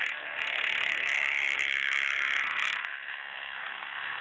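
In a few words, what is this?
machine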